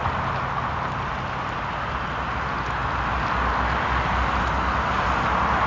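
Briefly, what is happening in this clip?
A distant Cessna 172's four-cylinder piston engine and propeller running on the runway: a steady drone with a low hum beneath it, slowly growing louder.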